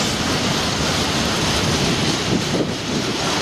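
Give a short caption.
Colas Rail Class 60 diesel locomotive 60076 approaching and passing with a train of covered steel wagons.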